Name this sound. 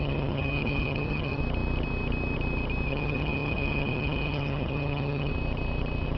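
radio direction finder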